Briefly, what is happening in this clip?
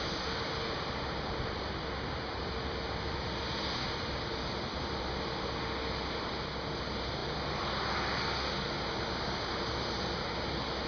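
Distant jet airliner engines running at low power: a steady rushing noise with a thin steady whine through it, mixed with wind on the microphone.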